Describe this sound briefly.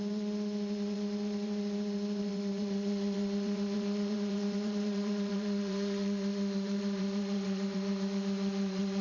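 Quadcopter's electric motors and propellers running in flight: a steady buzzing hum with a slight, quick pulsing.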